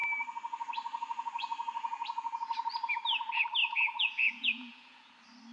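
Tropical forest ambience with birdsong. A steady, rapid pulsing trill stops about four seconds in. Sharp chirps are followed by a quick run of five downward-slurred whistled notes, the loudest part, and faint low calls come near the end.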